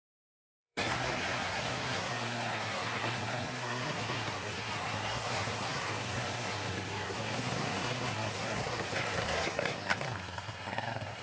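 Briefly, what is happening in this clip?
Off-road quad bike engines running and revving in rising and falling pitch as they ford a rocky stream, over the rush of the river water.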